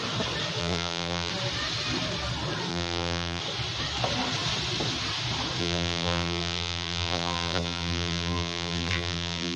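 Raw polao rice sizzling in hot ghee in a nonstick pan while a wooden spatula stirs and turns it: a steady frying hiss with scattered light scrapes and taps of the spatula, one sharper knock near the end.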